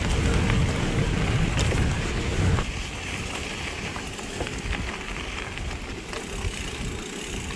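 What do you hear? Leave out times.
Wind buffeting an action camera's microphone on a moving mountain bike, with the tyres rolling and rattling over a wet, muddy dirt trail.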